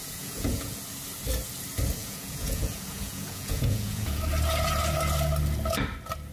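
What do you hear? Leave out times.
Fried potatoes sizzling in hot oil and spice paste in a nonstick pot.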